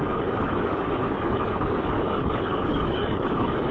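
Steady background hum and hiss of a room picked up by a desk microphone, with a few faint clicks, one about two and a half seconds in and another near the end.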